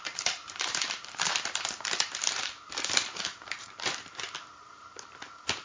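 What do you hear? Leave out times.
Foil-lined snack bag being handled and torn open by hand, its metallized plastic crinkling. A few light handling clicks come first.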